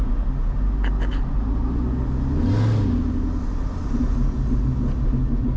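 Straight-piped C6 Corvette's LS2 V8 running under way, heard from inside the cabin: a deep, steady exhaust drone with a few sharp exhaust pops scattered through, and a brief louder swell about two and a half seconds in. The driver wonders whether the popping comes from a burble tune.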